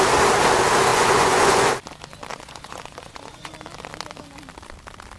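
Heavy rain falling, loud and even for about two seconds, then cutting off suddenly to light rain with scattered sharp drip sounds. A brief louder sound comes about four and a half seconds in.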